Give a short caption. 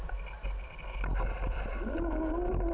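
Wind buffeting the microphone of a camera riding along on a bicycle, with many sharp rattling knocks as the bike rolls over the path.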